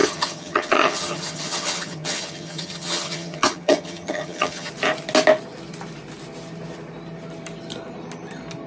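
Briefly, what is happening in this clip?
Unboxing of a mini waffle maker: cardboard packaging and plastic wrapping rustle and crinkle, with sharp knocks and clicks as the box and appliance are handled on a countertop.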